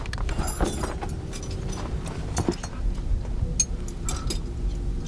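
Scuffing and handling noise of a person shifting on dirt under a junked van, with a scatter of light metallic clinks from a hand-held adjustable wrench, over a steady low rumble.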